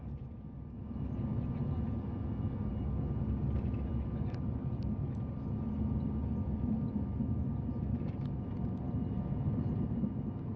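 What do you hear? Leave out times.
Bombardier CRJ700's rear-mounted GE CF34 turbofan engines at takeoff thrust, heard from the passenger cabin during the takeoff roll and lift-off.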